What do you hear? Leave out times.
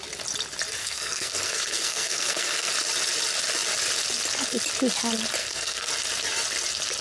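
Chopped ginger and garlic sizzling in hot oil in a kadai, stirred with a metal spatula.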